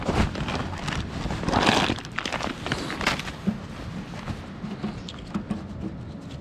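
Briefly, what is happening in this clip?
Camping kit being unpacked by hand from a rucksack: nylon stuff sacks and bags rustling and scraping, with a zip, and several sharp knocks as gear is set down on pebbles.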